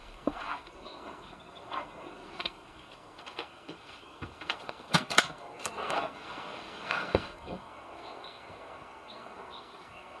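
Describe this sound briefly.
Handling noises as batteries are loaded into a metal Bat-Safe battery box and plugged in: scattered sharp clicks and knocks from the lid, connectors and leads.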